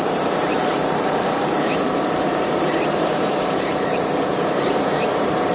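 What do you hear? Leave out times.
Steady, high-pitched chorus of insects, one continuous shrill drone that holds unbroken throughout.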